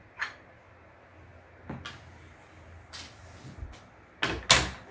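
A craps stick and dice knocking on a craps table: a few faint taps, then two sharp knocks, the loudest, about four and a half seconds in.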